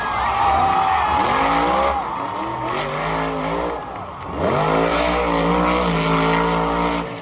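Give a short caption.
Monster truck's supercharged V8 engine revving hard in repeated surges, the pitch rising and falling.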